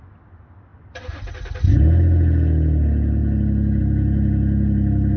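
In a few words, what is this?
car engine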